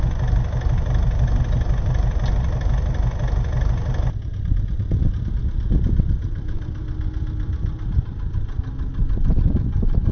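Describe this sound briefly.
Tractor diesel engine running steadily at idle.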